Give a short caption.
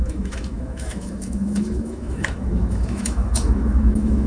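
Fingers handling and peeling a strip of double-sided tape on a laptop keyboard's plastic backing, giving scattered faint clicks and crinkles over a low steady hum.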